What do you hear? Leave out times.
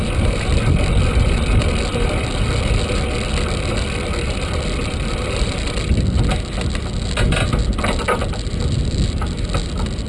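Wind buffeting a bicycle-mounted microphone over the rolling noise of a bicycle riding on a paved path, a steady rumble with a few short knocks from bumps along the way.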